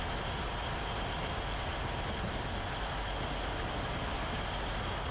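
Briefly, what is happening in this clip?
Fishing trawler's inboard diesel engine running steadily, heard up close in the engine compartment as a loud, even drone with a low hum.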